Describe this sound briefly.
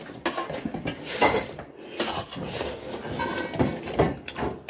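Steel plates and bowls clinking and clattering irregularly as several people eat at a table.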